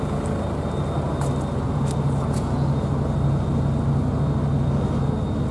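A machine's steady low hum, like an engine or generator running, with a faint steady high whine above it and a few faint clicks.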